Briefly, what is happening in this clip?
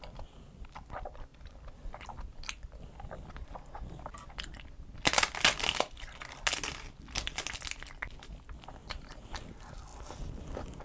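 Close-miked wet chewing and smacking of a mouthful of curry and rice, in many short irregular strokes.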